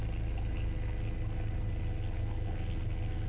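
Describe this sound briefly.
Police helicopter in flight: the steady, loud drone of its turbine engine and rotor, unchanging throughout.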